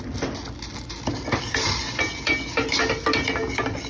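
A spoon stirring melting butter and brown sugar in a small stainless steel saucepan, clinking and scraping against the sides and bottom of the pan. The taps come more often from about one and a half seconds in.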